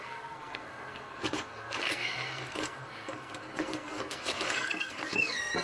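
Clicks and knocks of a front door's latch and handle as the glass-paned door is unlocked and pushed open, with a squeaky hinge creaking near the end.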